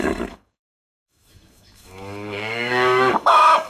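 The tail of a horse's whinny, falling in pitch, in the first half-second. After a second of silence, a cow's long low moo, ending in a louder, harsher burst near the end.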